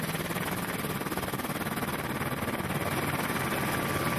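Helicopter running on the ground: a steady, rapid pulsing with a low hum, getting louder about three seconds in.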